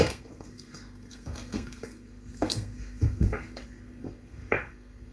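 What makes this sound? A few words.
dishes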